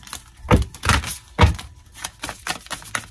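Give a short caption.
A deck of oracle cards being shuffled by hand.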